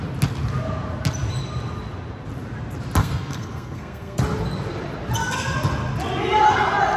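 Indoor volleyball rally: a few sharp smacks of the ball being hit and passed in the first half, then players calling out to each other, loudest near the end, all echoing in the large gym.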